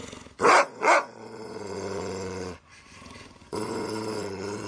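Akita Inu vocalising: two quick, loud calls about half a second in, then long, low, growling moans, twice, with a short pause between them. This is the drawn-out 'talking' sound the dog makes when it seems to say 'mama'.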